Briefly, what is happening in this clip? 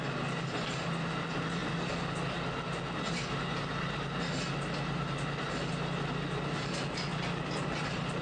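Diesel train running steadily along the line, heard from inside the driver's cab: a constant low engine drone over the rumble of the wheels, with a sharp click from the wheels on the rail now and then.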